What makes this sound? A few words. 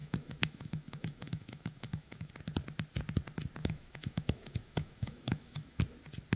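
sticky fingers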